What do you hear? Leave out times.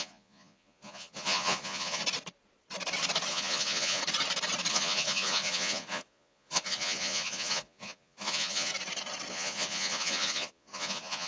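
Metal file scraping along a steel knife blank in a guided filing jig.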